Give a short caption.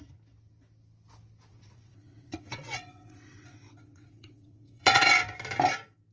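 Spatula knocking and scraping against a stainless steel cooking pot while stirring rice.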